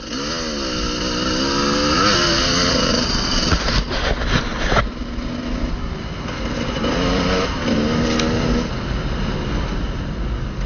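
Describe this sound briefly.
Enduro motorcycle engine being ridden, its pitch rising and falling again and again as the throttle is opened and closed.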